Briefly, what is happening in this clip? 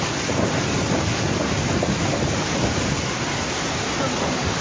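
Typhoon wind and heavy rain, a steady rushing noise.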